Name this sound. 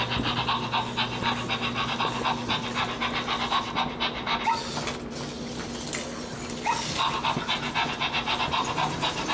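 robot dog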